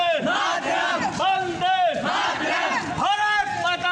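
A group of boys shouting slogans together, short rising-and-falling chorus shouts about two a second, with a brief pause past the middle.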